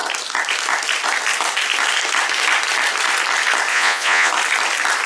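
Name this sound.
audience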